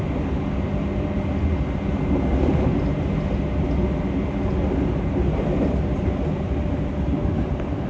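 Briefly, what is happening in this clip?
Running noise of a JR 211 series electric multiple unit motor car (KuMoHa 211) at speed, heard from inside the car: a steady rumble of wheels on rail and motors, with faint tones that drift as the train slows from about 90 to about 80 km/h.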